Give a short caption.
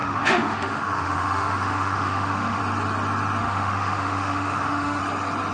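John Deere 595D wheeled excavator's diesel engine running steadily under load as it digs and swings sand.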